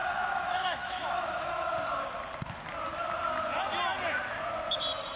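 Men's voices shouting and calling out across a football pitch during play, with a short high steady tone about four and a half seconds in.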